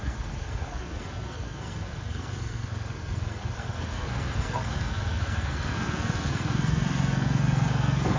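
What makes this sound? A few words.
vehicle engine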